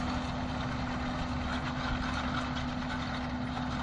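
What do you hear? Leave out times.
John Deere 6930 tractor's six-cylinder diesel engine running steadily under load while pulling a rotary hay rake, with a constant hum.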